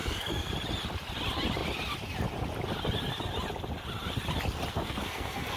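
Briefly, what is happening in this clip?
Wind buffeting the microphone over small waves washing on the shore, with the high, wavering whine of the Hot Wheels RC Terrain Twister's small electric motors as it churns its screw rollers over wet sand.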